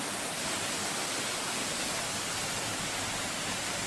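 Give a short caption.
Waterfall cascading over rocks.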